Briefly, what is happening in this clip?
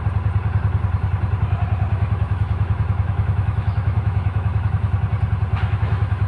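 A small engine running steadily at one speed as a low, even drone, with a faint click or two.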